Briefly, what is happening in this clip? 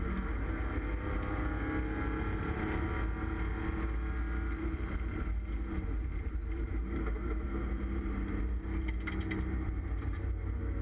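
1989 Ford Taurus SHO's 3.0-litre Yamaha V6 heard from inside the stripped race-car cabin at speed, its revs climbing and dropping again and again as it is driven hard around the track, over a heavy low rumble of road and wind noise.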